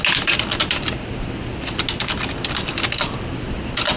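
Typing on a computer keyboard: two quick runs of keystrokes with a pause of about a second between them.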